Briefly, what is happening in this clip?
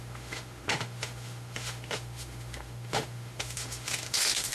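Foil trading-card pack being torn open and crinkled.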